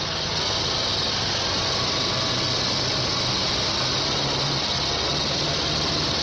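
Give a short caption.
Tank engine running loud and steady as the vehicle drives, picked up from on top of its engine deck.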